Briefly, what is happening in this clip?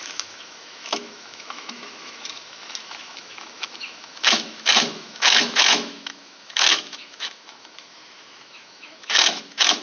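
Cordless drill-driver run in short trigger bursts, driving the terminal screws of a GFCI receptacle.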